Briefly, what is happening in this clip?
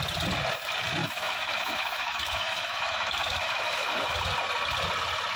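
Sonalika DI-50 RX tractor's diesel engine running steadily while the tractor drives out of a flooded paddy field.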